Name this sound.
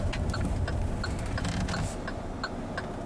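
turn signal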